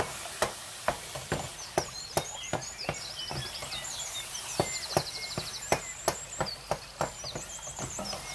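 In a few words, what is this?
wooden spoon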